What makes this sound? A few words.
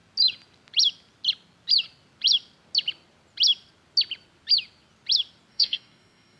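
finch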